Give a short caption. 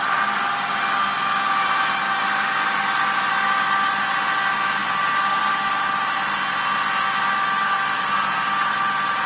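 Kubota compact tractor's diesel engine running steadily under load while pulling a subsoiler shank through soft, wet ground.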